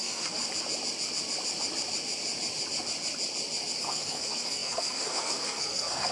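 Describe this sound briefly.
Cicadas singing in chorus, a steady high-pitched rapid buzzing, over small sea waves lapping and splashing among the pebbles and rocks of the shore.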